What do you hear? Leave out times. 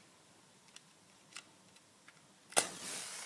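Scattered small clicks and rustles of handling.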